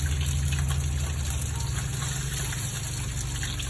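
Slices of luncheon meat frying in hot oil in a wok, with a steady sizzling hiss and fine crackles. A steady low hum runs underneath and is the loudest part.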